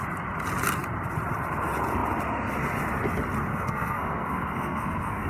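Steady rushing outdoor background noise, the kind made by wind on the microphone and street traffic, with one sharp click about half a second in.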